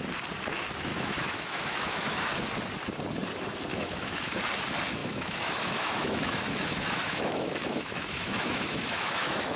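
Wind rushing over a handheld camcorder's microphone while skiing downhill, mixed with the hiss of skis sliding on groomed snow. The noise swells and eases every second or two, with the turns.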